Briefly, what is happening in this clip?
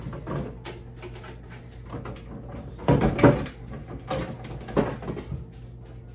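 Kitchen cupboard doors and stored containers knocking and clattering while someone rummages for a lidded storage container.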